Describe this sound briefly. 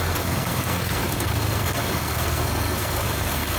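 Steady typhoon rain falling on corrugated metal roofs and a wet street, with the low rumble of vehicles passing below. A few brief high chirps cut through.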